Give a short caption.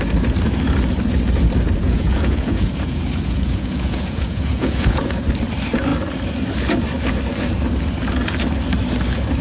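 Steady low rumble of bicycle tyres rolling over a snow-dusted, icy paved path, with wind noise and scattered small clicks and rattles.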